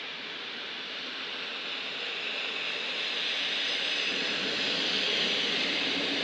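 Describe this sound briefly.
Passenger coaches of a PKP Intercity train rolling past on a far track.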